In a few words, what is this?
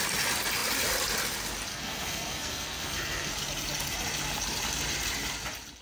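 fountain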